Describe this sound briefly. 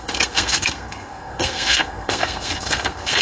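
Scissors cutting a sheet of paper, with the sheet rustling as it is handled.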